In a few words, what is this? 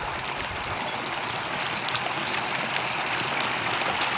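creek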